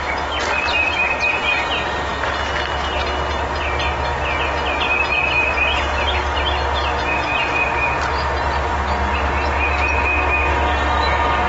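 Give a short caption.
Small birds chirping in short repeated trills over a faint low rumble that slowly grows louder: a Union Pacific local freight, led by a pair of EMD GP-series diesel locomotives, approaching.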